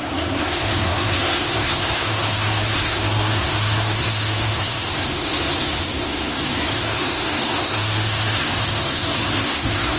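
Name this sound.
pressure washer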